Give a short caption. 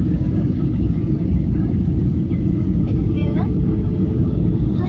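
Jet airliner cabin noise: the steady rush of engines and airflow heard from a window seat.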